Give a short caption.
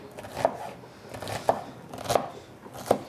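Chef's knife chopping onion on a wooden cutting board.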